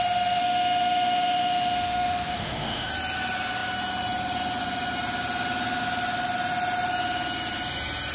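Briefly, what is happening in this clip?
Electric polisher running at low speed with a wool compounding pad on a painted panel: a steady motor whine that sags briefly in pitch a few times.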